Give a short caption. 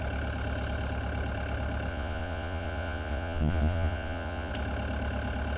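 A vehicle engine running steadily, with a deep, even hum.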